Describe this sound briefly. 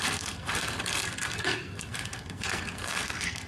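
Clear plastic parts bag crinkling as it is lifted and handled.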